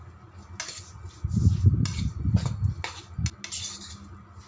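A spoon scraping and clinking against a bowl as raw chicken pieces are stirred with seasoning, in irregular strokes with some dull knocks in between.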